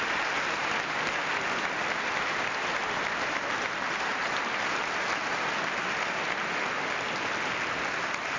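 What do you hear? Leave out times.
Audience applauding steadily after a concert.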